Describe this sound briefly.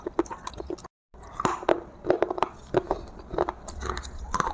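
A person biting and chewing pieces of a water-soaked clay matka pot close to the microphone: a quick run of crisp crunches.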